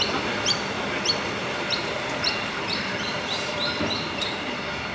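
A small bird chirping over and over: short, quickly rising chirps, about three a second.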